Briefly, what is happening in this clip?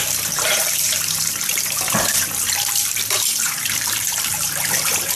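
Dishes being washed by hand in plastic basins of water: steady splashing and trickling water, with plates and bowls knocking and clinking against each other now and then.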